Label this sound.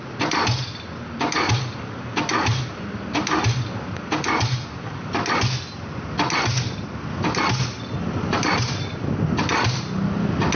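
pile driver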